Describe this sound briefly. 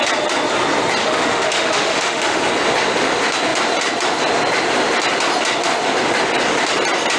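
Subway train pulling out close by and picking up speed.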